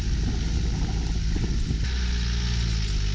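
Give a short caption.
Land Rover Discovery engine running at low, gently rising and falling revs as the truck crawls along a rough dirt track, with a few sharp knocks from the body and suspension over bumps.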